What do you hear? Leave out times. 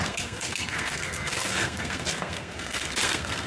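Hands unwrapping food from thin plastic carry bags and an aluminium foil parcel: irregular crinkling and rustling.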